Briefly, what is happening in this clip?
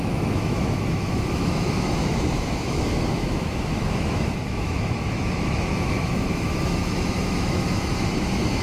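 KTM 790 Duke's 799 cc parallel-twin engine pulling steadily in fourth gear at road speed, its pitch rising and falling gently with the throttle, over a steady rush of wind and road noise.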